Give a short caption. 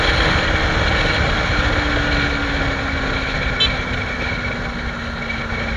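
Sport motorcycle engine, recorded from the bike itself, accelerating hard through three quick upshifts, the revs climbing and dropping at each change.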